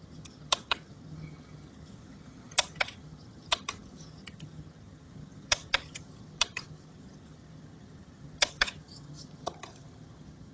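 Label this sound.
clicks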